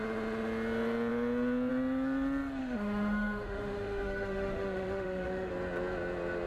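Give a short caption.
Yamaha RD400's two-stroke twin engine, idling briefly.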